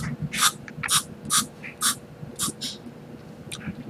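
Small pump-spray bottle misting into an open mouth: a run of about seven short, faint hissing squirts, roughly two a second, dying out after about three seconds.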